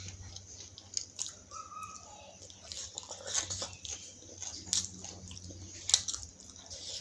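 Someone chewing a steamed paneer momo close to the microphone, with soft lip smacks and scattered wet mouth clicks.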